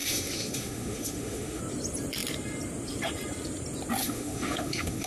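Knife blade clicking and scraping against green mussel shells as the barnacles are knocked off. Short sharp clicks come about once a second, closer together near the end, over a steady background hiss.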